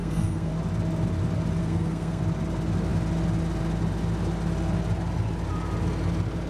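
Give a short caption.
Steady engine drone and rolling rumble of an open-sided tourist train under way, heard from inside its car, with a low hum that holds one pitch.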